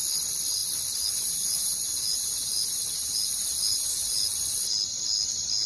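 Chorus of field insects: a steady high-pitched trill with a chirp pulsing about twice a second. It drops somewhat in level about five seconds in.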